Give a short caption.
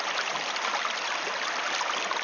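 Creek water running steadily over rocks, a continuous rushing babble with many small splashes and no change in flow.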